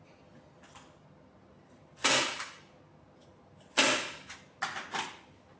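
Hand staple gun firing sharp snaps as fabric is fastened to the bed frame: two loud shots about two seconds apart, then two lighter ones in quick succession near the end.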